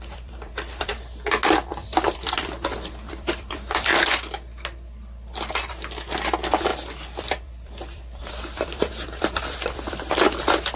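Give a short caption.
Makeup items being handled and taken out of clear plastic storage drawers: irregular rustling, crinkling and small plastic knocks, with a drawer being slid shut.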